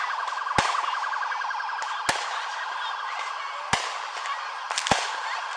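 Consumer aerial firework shells bursting overhead, about seven sharp bangs at irregular intervals, two of them close together near the end, over a continuous background din.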